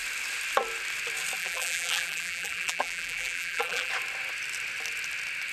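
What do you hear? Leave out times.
Breadcrumbed redfin fillets sizzling steadily as they shallow-fry in a pan on a butane camp stove.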